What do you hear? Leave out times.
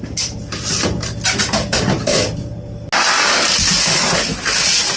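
Kitchen things clattering and knocking as they are put away in cupboards and drawers, over a low steady hum.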